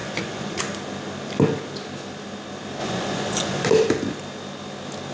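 Two sharp knocks of things being set down on a dining table, one about a second in and one about three and a half seconds in, over a steady low hum.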